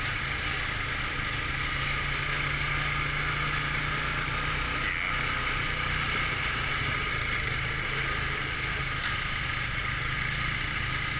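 Honda ATV's single-cylinder engine running steadily as the quad rides along.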